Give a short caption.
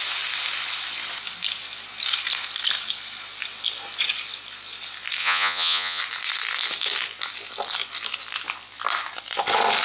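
Shredded potato and egg frying in oil in a non-stick pan: a steady sizzle full of crackles.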